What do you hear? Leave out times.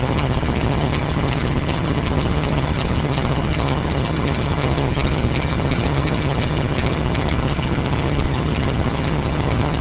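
Several low-temperature-differential Stirling engines running on blocks of ice, their displacers and linkages making a fast, irregular patter of light ticks over a steady hiss and low hum.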